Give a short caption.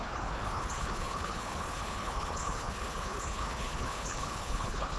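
River water running steadily over shallows.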